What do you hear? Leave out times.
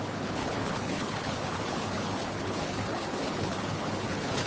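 Steady hiss with a constant low hum underneath, with a few faint strokes of a marker writing on a whiteboard.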